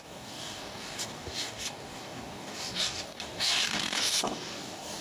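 A page of a picture book turned by hand: faint paper rustling about three seconds in, then a louder swish of the page in the second half.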